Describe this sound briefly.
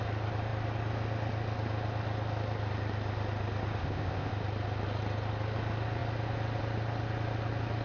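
Honda Rebel 500's parallel-twin engine running as the motorcycle cruises, over a steady rush of wind and road noise.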